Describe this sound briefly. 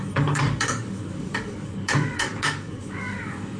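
Metal spoon clicking and scraping in a glass baking dish as its greased back is smoothed over set fudge: irregular sharp clinks throughout.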